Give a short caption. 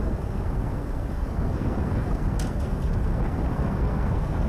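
Wind buffeting the microphone.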